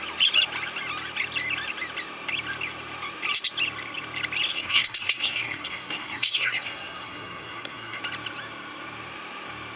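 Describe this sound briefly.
A flock of budgerigars chattering and warbling, with louder spells of sharp chirps and squawks.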